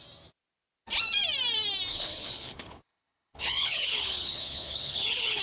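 Long, wavering, meow-like animal calls, each gliding down in pitch. The end of one call comes first, then two long calls with dead silence between them. The second call rises and falls again near its end.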